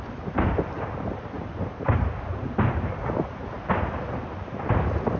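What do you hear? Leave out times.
Distant fireworks shells bursting: about six booms, each trailing off in a rumble.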